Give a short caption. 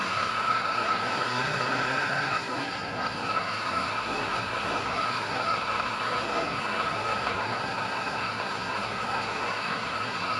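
Kawasaki Ninja 250R's parallel-twin engine running while riding at low speed, heard from a bike-mounted camera with wind noise.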